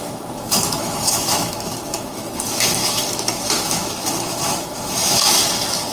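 Bare branches and twigs of hinge-cut saplings rustling and cracking, with scattered sharp snaps, as a man pushes through the brush, heard through a TV speaker. The rustling grows denser over the second half.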